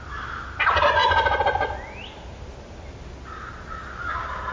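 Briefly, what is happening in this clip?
Wild turkey gobblers gobbling on the roost.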